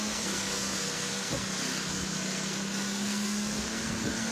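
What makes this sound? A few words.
motorboat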